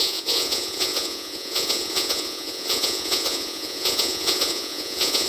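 Battery-powered toy train running along plastic track, its small electric motor and plastic gears giving a rattling whirr.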